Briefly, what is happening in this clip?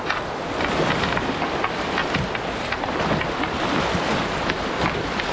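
Steady rush of shallow whitewater around a poled canoe, with wind buffeting the microphone. Many short, sharp clicks and knocks are scattered through it.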